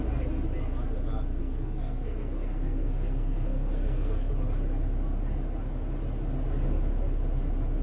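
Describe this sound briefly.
Cabin sound aboard a London double-decker bus: a steady low engine and road rumble as the bus drives.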